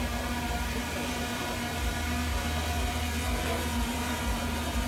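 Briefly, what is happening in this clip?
Intel Falcon 8+ octocopter hovering, its eight propellers giving a steady, even hum with a low held tone and fainter higher tones above it.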